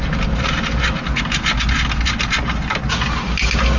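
Cables and plastic connectors being handled and fitted at the back of a car head unit: a run of quick light clicks, rustles and scrapes over a low steady hum.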